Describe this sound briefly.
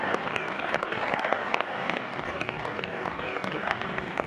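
A theatre audience applauding steadily, many hands clapping together, at the close of a performance.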